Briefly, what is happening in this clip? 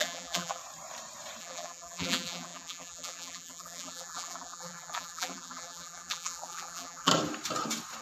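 Fish and pumpkin soup boiling in an aluminium pot, with scattered knocks and rustles as leafy greens are pushed into the pot by hand.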